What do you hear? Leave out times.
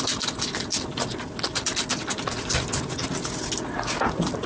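Close-up eating sounds: fingers squishing and mixing rice with curry gravy on a platter, with wet chewing and lip-smacking, a dense run of irregular small clicks and smacks.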